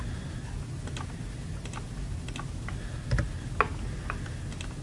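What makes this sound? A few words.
computer keyboard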